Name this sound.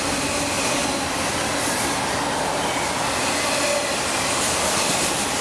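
freight train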